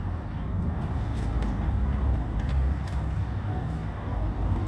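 Outdoor street noise: a steady low rumble, swelling a little about halfway through, with a few faint clicks.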